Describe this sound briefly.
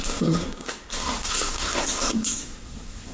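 Close-miked biting and chewing of fresh green and red grapes by two people: juicy mouth sounds with many small sharp clicks throughout.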